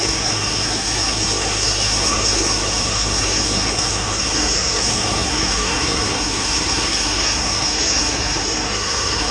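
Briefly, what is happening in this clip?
Kubota B2601 compact tractor's three-cylinder diesel engine running steadily under load, powering a PTO-driven snowblower, with a steady high whine over the engine.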